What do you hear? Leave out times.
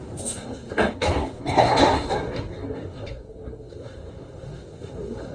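Kitchen clatter: scattered knocks and clinks of pots, pans and utensils.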